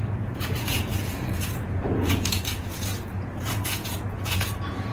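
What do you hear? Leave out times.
Steel spoon scraping the soft flesh out of a halved zucchini: faint, irregular scrapes with a few light clicks, over a low steady hum.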